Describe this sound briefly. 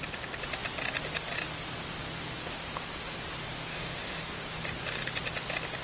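Crickets chirping in a steady chorus: a continuous high trill with quicker pulsed chirps over it.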